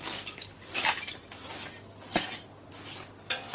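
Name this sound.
clatter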